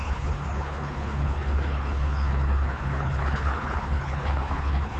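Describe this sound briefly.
Outdoor dawn ambience.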